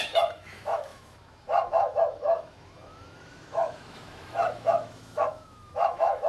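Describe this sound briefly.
A dog barking over and over in quick runs of several short barks, with brief pauses between the runs.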